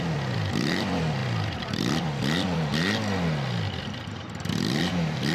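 Honda CD200's twin-cylinder engine revved with short throttle blips, heard at the exhaust: the pitch climbs and falls about seven times, with a brief drop back toward idle just past halfway.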